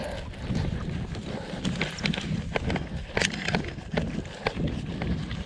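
Footsteps of a person walking briskly through low forest undergrowth, with rustling and irregular knocks and ticks, over a low rumble of wind and rubbing on a body-worn camera microphone.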